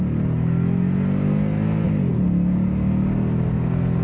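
Toyota Tundra engine under full-throttle acceleration, heard from inside the cab: the engine note climbs steadily, dips sharply about two seconds in as the automatic transmission shifts up, then climbs again.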